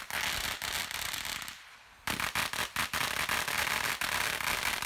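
Firework going off loudly with rapid, dense popping and crackling, in two bouts with a short lull about two seconds in.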